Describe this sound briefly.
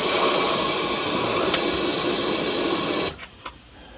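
Air-powered rust-proofing sprayer with a multi-hole nozzle wand spraying.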